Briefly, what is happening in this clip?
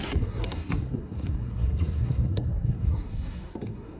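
Wind rumbling on the microphone, with water lapping against a kayak hull in short, irregular knocks.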